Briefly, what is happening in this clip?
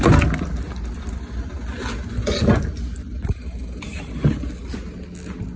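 Kitchen handling sounds: a few separate knocks and clatters of utensils and cookware.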